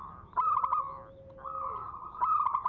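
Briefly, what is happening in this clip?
Zebra doves (perkutut) calling: fast runs of short repeated cooing notes, with slower, lower gliding coos over them, the calls coming in bursts with short breaks.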